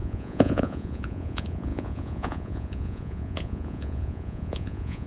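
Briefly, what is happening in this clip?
Chopped tomatoes scraped off a metal plate into a pot of water.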